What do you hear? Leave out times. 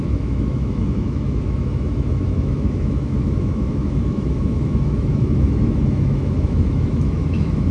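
Small electric winch, run off a Milwaukee tool battery, whining under load as it pulls a car up onto a trailer.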